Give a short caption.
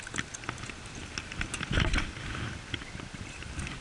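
A landing net with a salmon in it being handled in shallow water: water sloshing and small knocks and rattles of the net frame.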